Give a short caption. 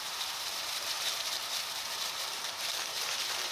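Upright vacuum cleaner sucking dry debris off a carpet: a steady rushing hiss full of small crackles and ticks as crumbs and grit rattle up into the cleaner.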